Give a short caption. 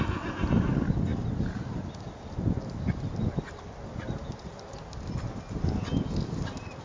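Horse hoofbeats on arena sand.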